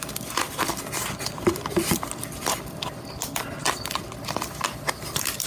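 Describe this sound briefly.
Clear plastic deli cup and its snap-on lid being handled and pressed shut: a scattered series of sharp plastic clicks and crinkles.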